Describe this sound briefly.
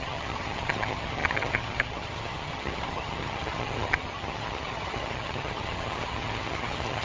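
Steady rain falling in a thunderstorm: an even hiss.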